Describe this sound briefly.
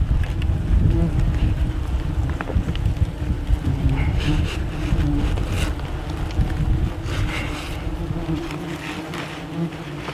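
German yellow jackets buzzing in a steady hum close to the microphone around their exposed nest, with a few brief louder noises scattered through.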